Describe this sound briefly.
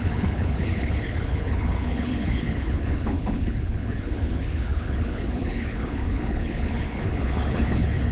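Double-stack intermodal well cars rolling past: a steady rumble of steel wheels on rail.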